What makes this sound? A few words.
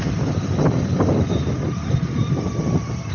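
motorcycle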